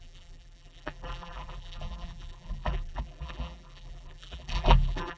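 Dog panting and sniffing up close, with scraping and knocking on the ground-level camera as it is nudged; the loudest knock comes about four and a half seconds in.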